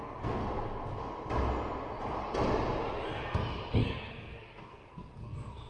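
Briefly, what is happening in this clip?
Racquetball rally: the ball hits the racquets, walls and floor of the enclosed court in a string of sharp hits, each one ringing on in the court's echo.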